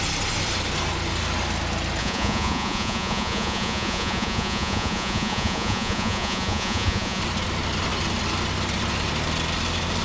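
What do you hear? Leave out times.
John Deere tractor's diesel engine running steadily while driving, heard from the cab. Its speed shifts a few times.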